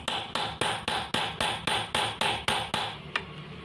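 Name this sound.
hammer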